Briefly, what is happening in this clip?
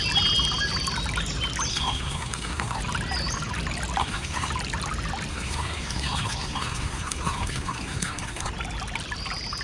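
Small stream of water trickling and splashing over wet needles and rock, with a few short high whistles over it now and then.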